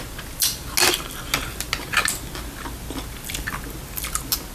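Close-up eating sounds while shelling steamed mussels: soft chewing with scattered sharp clicks of mouth and shell, strongest in the first couple of seconds.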